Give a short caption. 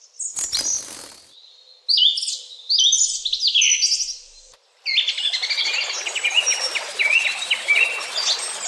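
Common kingfisher's shrill, high-pitched whistled calls in short bursts.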